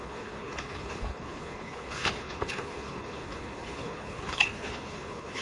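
Pages of a glossy photobook being turned by hand: a few short paper rustles and flicks, the sharpest a little past the middle, over a steady background hiss.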